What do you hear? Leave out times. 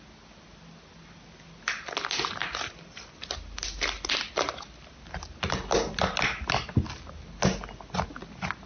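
Homemade blue slime, made with shaving cream, being kneaded and stretched by hand, giving off many irregular sticky clicks and pops.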